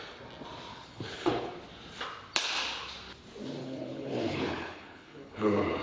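Gym equipment knocks and thuds during deadlift preparation, with a sharp crack about two and a half seconds in, and a voice or heavy breath late on.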